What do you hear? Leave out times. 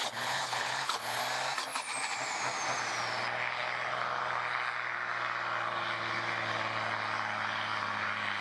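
Diesel farm tractors running flat out while hauling a weight-transfer sled in a tractor pull. First a blue Ford.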